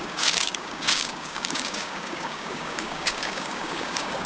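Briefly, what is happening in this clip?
Shallow stream trickling over rocks.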